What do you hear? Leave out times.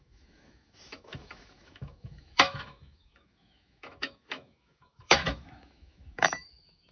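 Scattered clicks, rattles and knocks of a Stihl chainsaw and its chain being handled on a chainsaw mill frame.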